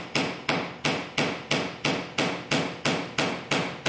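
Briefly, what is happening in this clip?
Hand hammer forging a red-hot strip of bearing steel on a thick steel disc used as an anvil.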